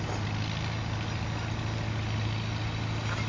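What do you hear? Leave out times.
Antique tractor engine running steadily under load as it pulls a weight-transfer sled, a continuous low drone.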